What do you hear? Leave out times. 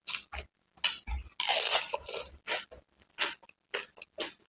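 Close-up crunching and chewing of pani puri: crisp hollow fried puri shells filled with spiced water cracking between the teeth. Several bursts of sharp crunches with quieter chewing between.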